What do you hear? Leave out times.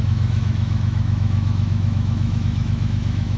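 Freight train's diesel locomotive running under power as it moves away, a steady low engine drone that slowly fades.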